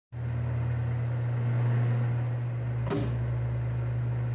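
Steady low hum of machine-shop equipment, with a single sharp metallic click about three seconds in.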